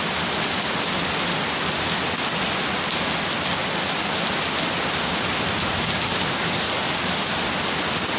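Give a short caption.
Steady rain falling.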